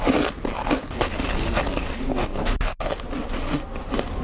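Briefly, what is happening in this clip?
Close-miked biting and chewing of chunks of freezer frost.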